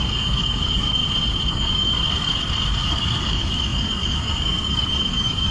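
A steady, unbroken high-pitched insect trill, cricket-like, over a low rumble.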